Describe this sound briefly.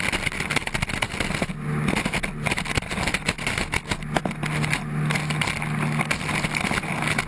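Jet ski engine running steadily under load while towing a wakeboarder, its hum holding an even pitch with only slight changes. Over it comes the loud, continuous rush of spray and churning water from the jet wake close by.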